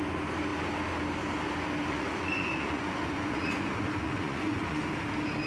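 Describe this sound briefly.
Cabin noise inside an MTR M-Train metro car on the move.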